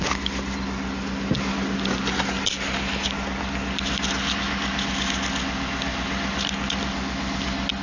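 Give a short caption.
2015 Ford F-150's 5.0 L Coyote V8 idling steadily with an even, low hum.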